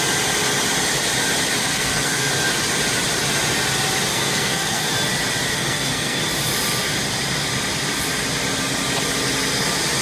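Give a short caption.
Steady, even machinery din of a running plastic pipe extrusion line, a constant hiss-like noise with a few faint steady tones and no rhythm.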